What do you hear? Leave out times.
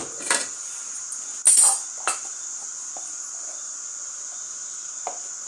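Wooden spoon scraping and knocking against a metal pot while scooping stiff ugali, with several sharp knocks.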